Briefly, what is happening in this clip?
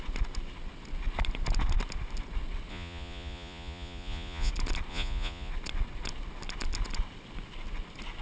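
Fuji hardtail mountain bike rattling down a rough dirt and rock trail, picked up through a handlebar-mounted camera: irregular sharp knocks and clatter from the bike jolting over bumps, over a low rumble of tyres and wind.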